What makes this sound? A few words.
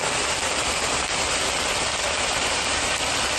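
sizzling wok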